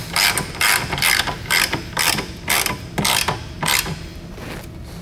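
Socket ratchet clicking in repeated quick strokes, about two a second, as an 18 mm bolt is run down tight to fully crush its lock washer; the strokes stop about four seconds in.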